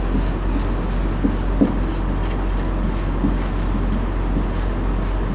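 Marker pen writing on a whiteboard: faint, short scratching strokes as a formula is written out, with one sharper tap about one and a half seconds in, over a steady low hum.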